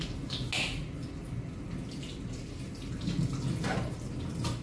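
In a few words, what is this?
water tap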